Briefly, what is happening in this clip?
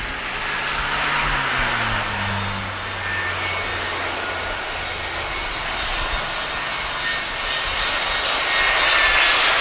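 Airbus A320 with CFM56 jet engines landing: engine whine and roar grow as it passes close on final approach.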